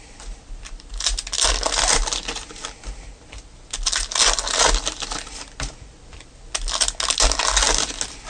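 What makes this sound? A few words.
card pack wrapper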